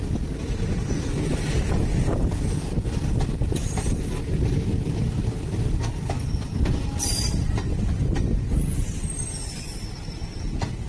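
Indian Railways passenger coaches rolling past at close range: a steady low rumble of steel wheels on the rails. A few sharp clanks come through, and a faint high squeal is heard about nine seconds in.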